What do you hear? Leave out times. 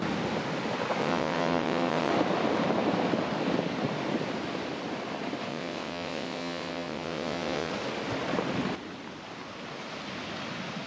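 Sea surf washing on a pebble shore, with wind buffeting the microphone.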